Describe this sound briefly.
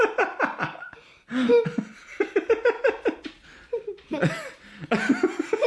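A man and a young girl laughing hard together, in three long runs of quick pulses with short breaths between them.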